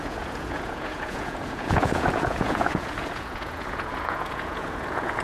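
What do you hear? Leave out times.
Riding noise from an e-bike on the move: a steady rush of tyres and air.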